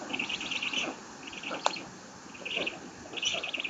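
A bird calling in short bursts of rapid repeated notes, about five bursts in four seconds.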